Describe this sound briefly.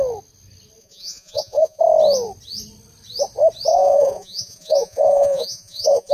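Spotted dove cooing.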